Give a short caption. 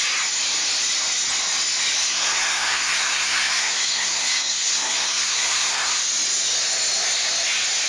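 Diesel steam cleaner's lance jetting steam with a loud, steady hiss.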